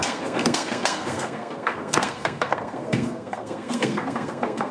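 Foosball table in play: repeated irregular sharp knocks and clacks of the ball, the plastic figures and the rods, over murmuring voices.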